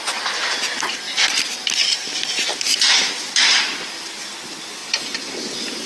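Metal snake-handling tool clicking and knocking against clay bricks in irregular sharp taps, with a couple of longer scrapes about two and a half seconds in, as a carpet python is worked out of a hole in a brick pallet.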